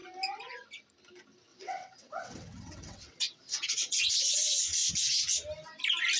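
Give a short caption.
A flock of budgerigars chirping and chattering in loud, busy bursts with quieter gaps between, and wings flapping as birds fly between perches.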